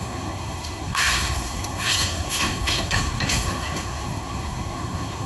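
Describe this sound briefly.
A wet-backed roti being stuck onto a hot iron tawa.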